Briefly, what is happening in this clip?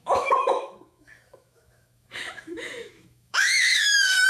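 A toddler's high-pitched squealing laughter.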